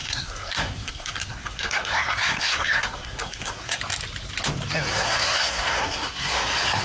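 Padlock and metal hasp on a wire-mesh chicken coop door clicking sharply as the door is fastened shut, the loudest click about half a second in and another near the end. Hens cluck and murmur inside the coop.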